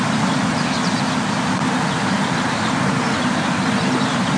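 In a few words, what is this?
ambience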